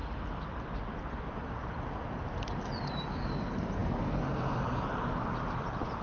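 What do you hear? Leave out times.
Steady outdoor background noise with a low rumble, and now and then a short, high, falling bird chirp, about six in all.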